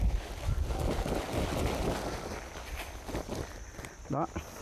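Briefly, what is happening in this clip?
Dry chicken manure poured from a woven plastic sack into a heap of coconut coir, with the sack rustling.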